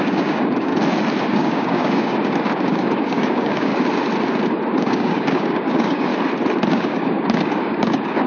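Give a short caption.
Aerial fireworks going off.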